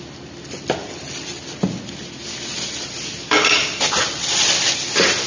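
A hand in a plastic bag kneading kibbeh dough of bulgur wheat and ground beef in a plastic bowl: a few light knocks at first, then from a little past halfway a louder, steady rustle and squish of the plastic bag and the crumbly mix.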